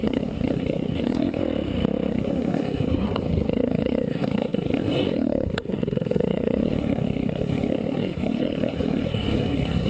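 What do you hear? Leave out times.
Off-road dirt bike engine heard up close from the rider's helmet, revving up and down continuously as it is ridden hard over rough, rocky trail, with clattering from the bike over the rocks.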